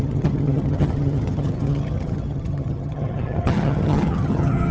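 Film sound of a fire: flames rumbling steadily, a sudden loud burst of flame about three and a half seconds in, then a man screaming.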